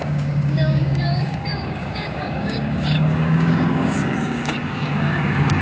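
A car's engine idling, a low steady hum heard inside the cabin, with a few light clicks and rustles of nylon straps being handled.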